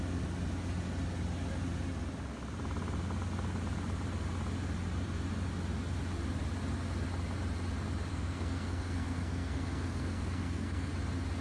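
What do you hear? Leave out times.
Robinson R22 helicopter in cruise flight, heard from inside the cabin: the steady low drone of its four-cylinder Lycoming piston engine and rotor.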